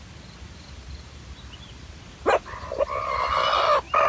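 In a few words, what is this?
rooster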